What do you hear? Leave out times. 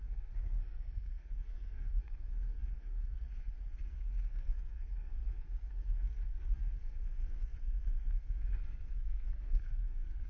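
Heavy wind buffeting on the microphone of a camera on a fast-moving road bike: a loud, steady low rumble with a fainter hiss above it.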